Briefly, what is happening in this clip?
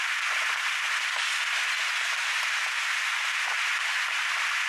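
Union Pacific doublestack container train rolling past at close range.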